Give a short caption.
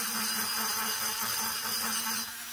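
Handheld rotary tool spinning a small burr, grinding the intake port of an Echo CS-670 chainsaw cylinder to remove casting marks and rough it up. A steady motor whine runs under the scratchy noise of the cut.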